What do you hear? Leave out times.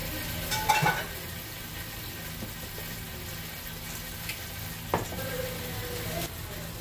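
Chicken wings being tossed in sauce in a stainless-steel mixing bowl, over a steady kitchen hiss.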